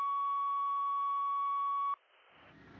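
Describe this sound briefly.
Fire dispatch radio tone-out.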